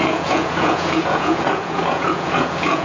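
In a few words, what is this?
pigs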